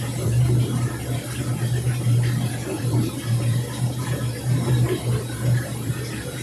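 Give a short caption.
Samsung top-loading washing machine filling: a stream of water pouring from the inlet into the drum and splashing onto the clothes, over a steady low machine hum.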